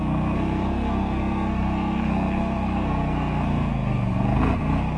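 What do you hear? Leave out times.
Quad bike (ATV) engine running under varying throttle, its pitch rising and falling.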